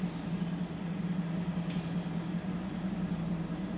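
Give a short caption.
Freight train rolling past with a steady low rumble.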